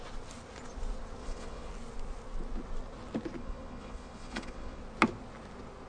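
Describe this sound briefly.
Loud, steady buzzing of a honeybee colony in an opened hive, with a few sharp clicks and knocks as the wooden frames are pried loose with a hive tool.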